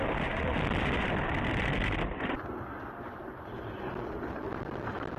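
Road and engine noise recorded by a dashcam inside a moving car: a loud, distorted roar that drops suddenly to a quieter steady rumble about two and a half seconds in.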